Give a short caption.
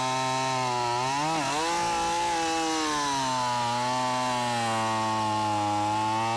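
Craftsman two-stroke chainsaw running at high revs while cutting through a log.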